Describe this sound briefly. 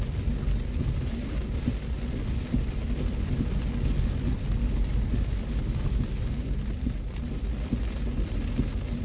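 Heavy rain on a car's roof and windshield, heard from inside the moving car, over a steady low road rumble.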